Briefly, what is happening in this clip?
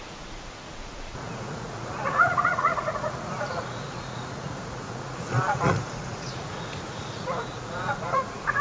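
Wild turkey yelping.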